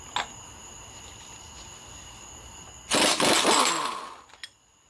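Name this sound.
impact wrench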